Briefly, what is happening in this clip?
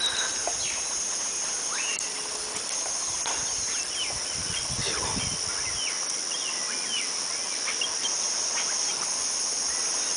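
Countryside ambience.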